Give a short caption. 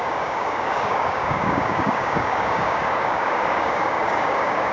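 A passing train heard from a distance.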